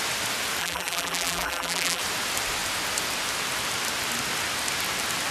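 Steady rain: an even hiss with a few faint drop ticks.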